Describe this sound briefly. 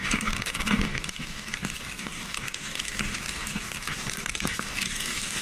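Downhill mountain bike ridden fast over a rough dirt and gravel trail: crackling tyre noise on loose ground, with constant rattling clicks from the bike and irregular thuds over bumps.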